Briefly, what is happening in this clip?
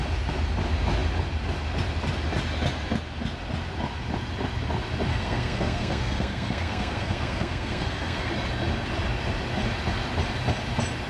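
Loaded coal hopper cars of a freight train rolling past: a steady rumble of steel wheels on rail with clickety-clack over the rail joints.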